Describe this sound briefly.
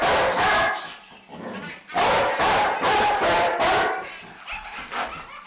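Rottweiler barking loudly at a toy rat in two runs of quick barks.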